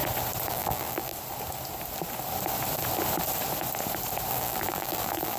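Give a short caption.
Heavy rain falling steadily, with irregular sharp taps of drops striking close by.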